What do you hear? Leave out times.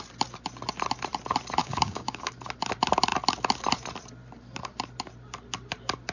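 Wooden craft stick scraping and clicking around the inside of a thin plastic cup, stirring thick acrylic paint thinned with Windex.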